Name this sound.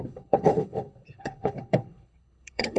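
hand tools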